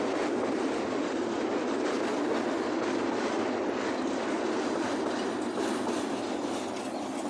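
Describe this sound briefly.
Freight train of boxcars rolling past close by, steel wheels clattering over the rails with many quick clicks.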